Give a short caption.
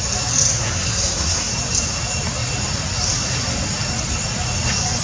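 Outdoor ambience: a steady low rumble under a constant high insect-like hiss, with a few short, high chirps scattered through it.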